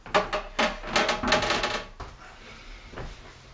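Plastic parts of a dishwasher drawer being handled, a quick run of clicks and rattles for about two seconds, then one fainter knock a little over a second later.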